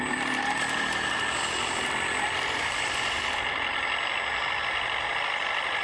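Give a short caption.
1/14-scale RC trucks and construction machines running: a steady whine of small motors with engine-like truck noise, wavering up and down in pitch as the machines work.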